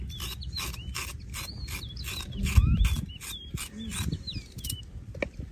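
A carrot being peeled by hand: quick scraping strokes, about two to three a second. Small birds chirp throughout, and a brief low rumble comes about halfway through.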